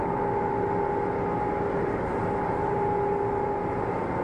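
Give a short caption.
A machine running steadily with a constant hum and a noisy rumble, unchanging throughout.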